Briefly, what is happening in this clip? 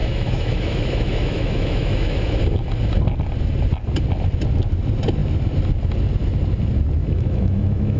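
Twin engines of a Piper Seneca II heard inside the cockpit during a touch-and-go.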